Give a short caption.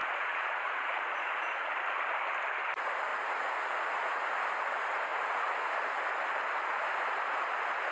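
Mountain stream rushing steadily over and between boulders in small white-water cascades.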